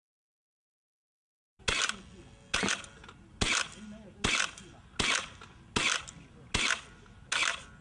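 M16-style rifle fired in single shots: after a short silence, eight sharp shots a little under a second apart, each with a brief echo.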